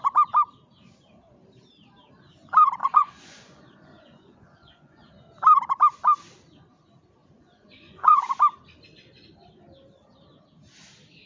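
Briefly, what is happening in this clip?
Zebra dove (perkutut) cooing.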